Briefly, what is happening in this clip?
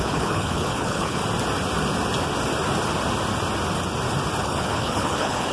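Heavy rain pouring down steadily in an even, continuous hiss.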